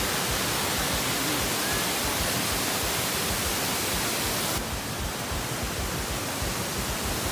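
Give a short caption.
Steady rush of a waterfall and white water cascading over boulders, loud.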